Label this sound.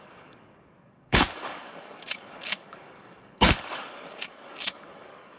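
shotgun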